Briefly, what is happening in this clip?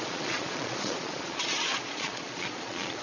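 Steady rushing of a small mountain stream cascading over rocks.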